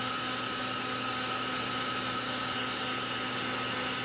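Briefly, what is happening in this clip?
Wagner hot air gun running steadily, its fan blowing with a steady whine, heating heat-shrink tubing on a crimped wire terminal.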